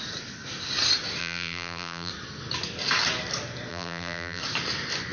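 A stainless steel dog bowl scraping and clinking on paving tiles as a puppy noses and pushes it around. It comes as a few short, separate scrapes, the loudest a little past the middle.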